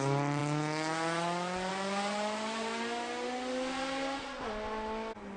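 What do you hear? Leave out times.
Rally car engines at full effort on a special stage, revving up through the gears and dropping back on shifts and braking as the cars pass.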